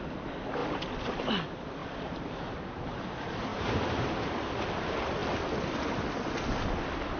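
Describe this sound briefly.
Surf washing and surging over rock ledges, with wind buffeting the microphone.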